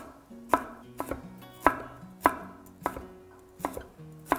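Chef's knife slicing a red bell pepper finely on a wooden cutting board: about nine slow, even knife strokes, each a sharp knock of the blade on the wood, a little under two a second.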